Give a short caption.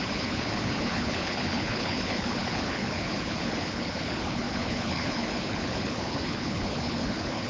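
Water spilling over a low concrete dam and rushing down through whitewater rapids, a loud, steady, unbroken rush.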